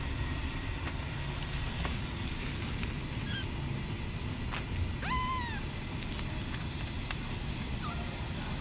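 A newborn kitten gives one short mew about halfway through that rises and then falls. A steady low rumble of background noise runs under it, with a couple of faint squeaks.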